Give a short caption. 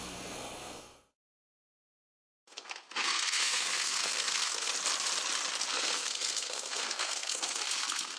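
Small plastic beads pouring out of a plastic toy trailer onto a heap of beads.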